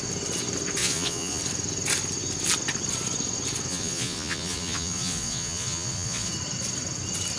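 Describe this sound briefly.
Insects chirring in two steady high tones.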